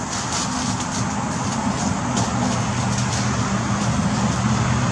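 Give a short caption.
A motor vehicle engine running nearby over steady road-traffic noise, its low hum swelling and fading in loudness.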